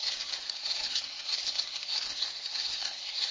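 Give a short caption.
A motorised garter carriage runs along a Brother 930 knitting machine's needle bed, casting off the stitches as it goes, like a linker. Its motor whirs steadily with an even run of ticks as it works each needle.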